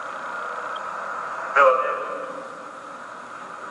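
A voice speaking one short phrase on stage about two seconds in, over a steady background hiss.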